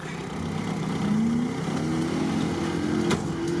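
Mercedes G500's V8 engine revving as the G-class pushes through deep swamp mud: after a steady rumble, the engine note rises in pitch from about a second in and then holds high.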